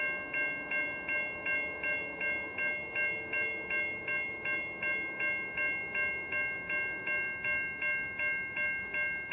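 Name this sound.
crossing bell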